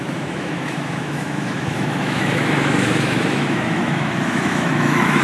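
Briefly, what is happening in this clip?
Street traffic.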